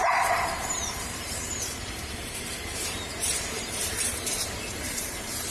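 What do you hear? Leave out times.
Young puppy giving short, high-pitched yapping barks in clusters.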